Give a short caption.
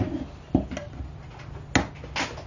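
Scattered clicks and knocks of kitchenware over a steady low hum: a plastic spatula and measuring cup tapping a stainless steel mixing bowl.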